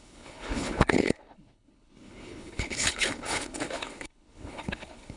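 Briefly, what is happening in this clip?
Scraping, crunching footsteps on a gritty, icy concrete floor.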